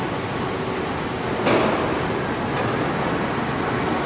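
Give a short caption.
Steady factory-floor noise of a truck assembly line: a dense hum and hiss of machinery whose character changes abruptly several times.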